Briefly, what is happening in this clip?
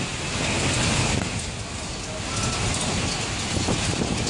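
Storm noise of heavy rain and rushing wind.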